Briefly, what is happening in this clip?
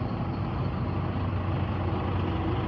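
City route bus pulling in to a stop, its engine running while it stands.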